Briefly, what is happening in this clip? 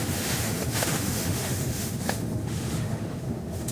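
Sleeping bag rustling and crackling as someone shifts and settles inside it, over a steady low rumble.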